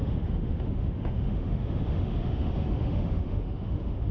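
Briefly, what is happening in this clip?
Loud, steady wind rushing over the microphone of a wing-mounted camera on a hang glider in flight: the airflow of gliding flight.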